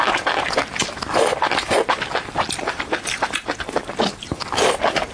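A person slurping and chewing strands of enoki mushroom in chili broth: an irregular run of quick mouth clicks and smacks.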